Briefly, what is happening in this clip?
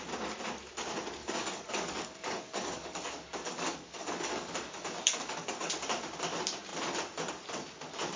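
Rain falling: a dense, irregular patter of drop taps that keeps up throughout.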